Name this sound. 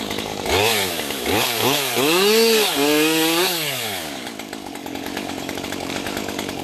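chainsaw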